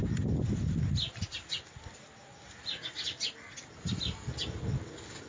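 Small birds chirping, many short high calls scattered throughout, over two low fluttering rushes: a loud one about a second long near the start and a weaker one about three and a half seconds in.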